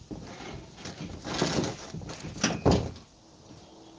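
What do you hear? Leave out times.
An empty car fuel tank being shoved and shifted into place under the car, scraping and knocking against the floor and the underbody.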